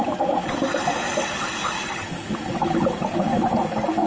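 Underwater ambient noise: a steady rushing hiss with dense small crackles.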